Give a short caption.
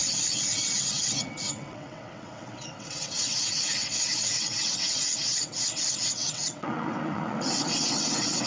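Barn swallow nestlings begging.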